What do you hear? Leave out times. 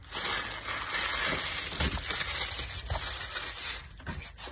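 White tissue paper being folded, crumpled and crinkled by hand in a steady, uneven rustling.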